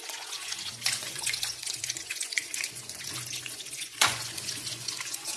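Tap water pouring into a sink heaped with small plastic bird drinkers as they are rinsed, with light clicks and clatter of the plastic pieces knocking together. A sharper knock comes about four seconds in.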